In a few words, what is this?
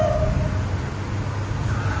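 monkey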